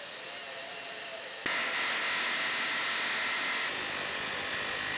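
Die grinder with a small cut-off wheel running steadily while cutting into the head of a steel rivet on a brake line bracket. It makes a continuous hissing whine, and a stronger whine comes in after about a second and a half as the wheel bites into the steel.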